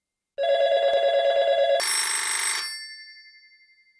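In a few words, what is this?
ringtone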